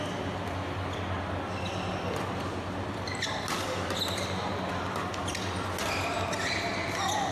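Badminton rally: several sharp hits of rackets on a shuttlecock, starting about three and a half seconds in, over a steady low hum.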